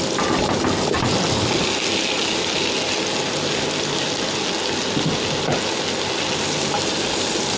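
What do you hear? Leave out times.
Tempeh cubes with sliced garlic, shallots and chilli frying in oil in a nonstick wok, a steady sizzle, while a nylon spatula stirs them and knocks against the pan in irregular sharp clicks.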